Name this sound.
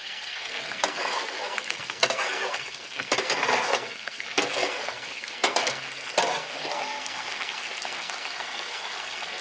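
frying food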